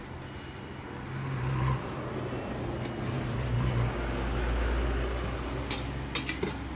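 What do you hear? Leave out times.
Road traffic going by.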